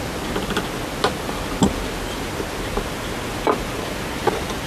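Fingertips and nails tapping and pressing on a smartphone's glass screen as it is handled and settled on a wooden board: a handful of light, sharp clicks at irregular moments, the loudest just under two seconds in.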